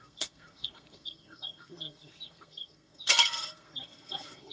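Chickens clucking and cheeping, a string of short high falling peeps about three a second. A sharp metal clink comes near the start, and a louder harsh scrape a little over three seconds in.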